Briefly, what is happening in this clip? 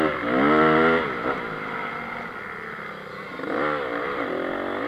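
A 2014 Honda CRF 250 motocross bike's single-cylinder four-stroke engine, heard close up from on the bike. It revs hard and eases off over and over.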